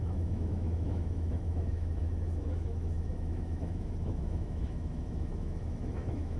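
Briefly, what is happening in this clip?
Running sound inside a JR West 103 series electric train, heard from within its motor car MoHa 102: a steady low rumble and hum of the train under way, with a few short clicks along the way.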